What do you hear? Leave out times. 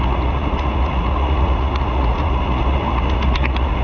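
Riding on a motorcycle: wind rushing over the microphone along with engine and road noise.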